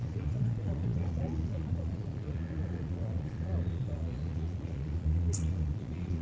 Plage de Mémard, Aix-les-Bains, France - Tout près
Couché sur le côté dans l'herbe pour abriter le ZoomH4npro du vent, un rouge-gorge chante tout près et vient se poser à 2mètres échange de regards, il n'est pas craintif, il rejoint son perchoir dans l'arbre et délivre une série de cliquetis. Passants sur le chemin proche, rumeurs de la ville au loin.